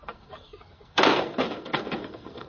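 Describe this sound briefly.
Long dry bamboo poles clattering as they are thrown down onto a pile.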